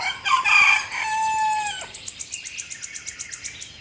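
A rooster crowing once, the call rising and then ending in a long held note. A fast run of faint high chirps follows, about eight a second.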